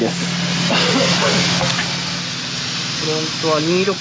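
A steady low engine hum with a hiss over it; a man's voice starts again near the end.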